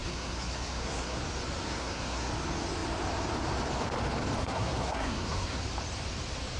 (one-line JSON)
{"title": "Rijeka, Croatia, Mrtvi Kanal Birds Fall - Immigration Birds", "date": "2012-10-20 18:30:00", "latitude": "45.33", "longitude": "14.45", "altitude": "2", "timezone": "Europe/Zagreb"}